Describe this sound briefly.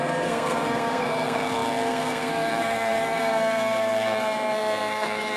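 Several J-class racing hydroplanes' small two-stroke outboard engines running at racing speed together, a steady high buzz whose pitches drift slowly down as the boats pass.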